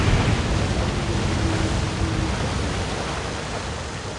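A powerful jet of water gushing from an overturned water tanker truck's tank and splashing down over a race car. The rushing spray is steady and slowly fades.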